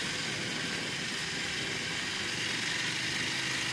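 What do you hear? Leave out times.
Buell motorcycle engine running at cruising speed, its pitch slowly rising and falling with the throttle, under a steady rush of wind and road noise on an external microphone.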